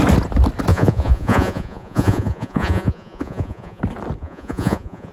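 Footsteps of snowshoes crunching in snow, about two steps a second, fainter in the second half.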